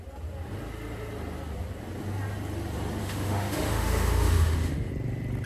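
Motor scooter engine running as the scooter pulls away and passes close by, growing louder to a peak about four seconds in, then easing off.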